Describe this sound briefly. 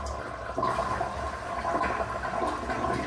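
Vintage Eljer toilet flushing.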